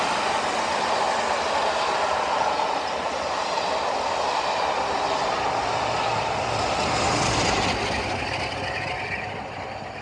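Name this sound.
train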